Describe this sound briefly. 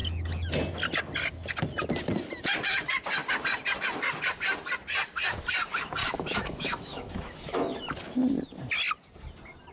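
Chickens clucking and squawking while being handled.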